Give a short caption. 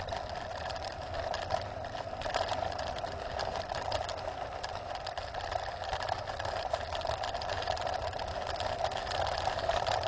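Trek Top Fuel 9.8 full-suspension mountain bike coasting fast down a gravel forest road: steady rolling noise of the tyres on loose gravel with a continuous buzz and small rattles and knocks from the bumps.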